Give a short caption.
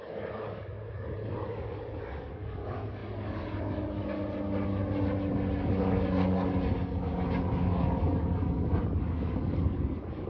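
Cessna 208B Grand Caravan EX's single Pratt & Whitney PT6A-140 turboprop and propeller climbing out just after takeoff and passing overhead: a steady drone with low propeller tones.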